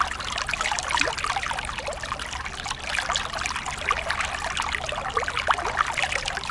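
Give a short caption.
A thin stream of water trickling and splashing down between rocks into shallow water, a steady patter of small splashes.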